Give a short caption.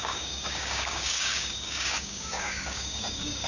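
Crickets chirping in a steady high trill, with scattered short scrapes and rustles of hands pressing sand and soil into a bonsai pot.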